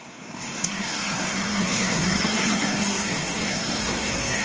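Aircraft engine noise on an airport ramp: a steady drone with a low hum that swells in over the first second as the door opens to the outside, with a single click about a second in.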